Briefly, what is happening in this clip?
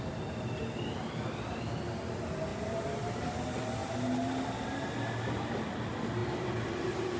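Electric commuter train pulling out of a station platform.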